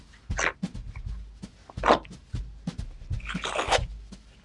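Thin leather layers of a wallet being pulled and ripped apart by hand, edges glued together giving way in about three short ripping sounds, the last one the longest.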